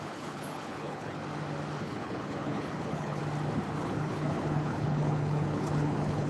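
Low, steady machinery hum of the passing Whistler bulk carrier, growing gradually louder, over a haze of wind and water noise.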